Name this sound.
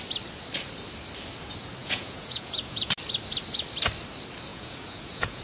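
animal call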